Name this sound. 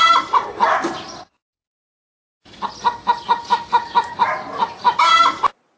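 chicken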